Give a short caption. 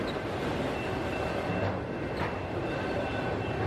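Freight train of enclosed autorack cars rolling past: a steady, loud rumble of steel wheels on the rails.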